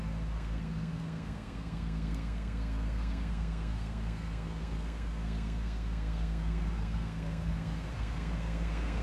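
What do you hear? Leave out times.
Outdoor street ambience: road traffic with a steady low engine hum and a deep rumble.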